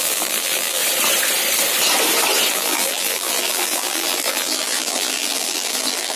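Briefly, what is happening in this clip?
Fresh water running and splashing into trout-holding tanks, from a hose pouring into a tub and an inlet gushing into a pond.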